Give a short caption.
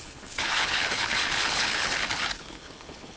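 Chemicals being added by hand to a bucket of water for a blacking solution: two short bursts of rustling, hissing noise over faint room tone.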